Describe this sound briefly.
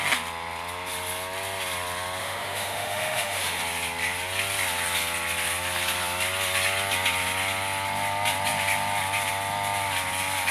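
Backpack brush cutter's small petrol engine running under load, its pitch wavering up and down as the blade cuts through undergrowth.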